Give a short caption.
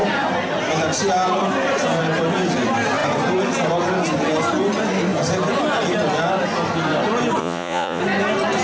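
Many people talking at once in a large hall: a steady crowd chatter with no single voice standing out.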